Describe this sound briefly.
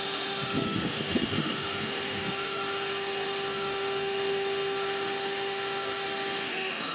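Dremel rotary tool with a cutoff wheel running at high speed, grinding a flat edge onto a typewriter's steel margin rack to cure overbanking, where the margin stop hops over the rack.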